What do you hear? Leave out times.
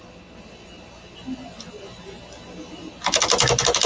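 Computer keyboard typing in short bursts of rapid keystrokes with pauses between.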